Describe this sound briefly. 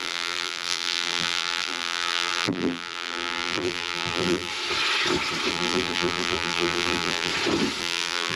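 Diced meat sizzling as it browns in a hot stainless steel pan, stirred with a wooden spoon.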